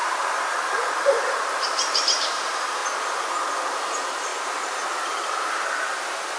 waking up in the morning in my tent at La Pommerie. Recorded during KODAMA residency September 2009
Saint-Setiers, France